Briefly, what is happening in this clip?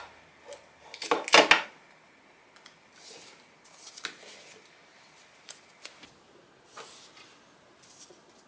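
Hands packing a cardboard gift box with a card and ribbon.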